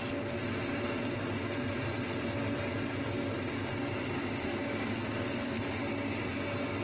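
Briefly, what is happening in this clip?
Sliced red onions sizzling in oil in a skillet, over a steady mechanical hum.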